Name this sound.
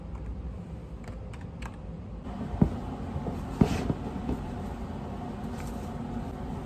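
lab tools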